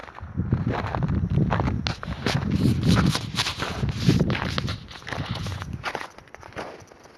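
Footsteps crunching through fresh snow, a quick run of crackly steps that thins out and fades near the end.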